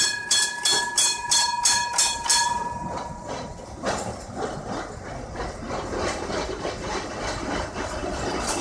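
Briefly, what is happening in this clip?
Kolkata tram running on its tracks.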